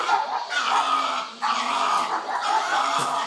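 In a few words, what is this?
soda maker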